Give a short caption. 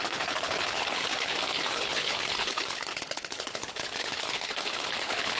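Many paintball markers firing at once in dense, continuous rapid fire: an unbroken crackle of overlapping shots.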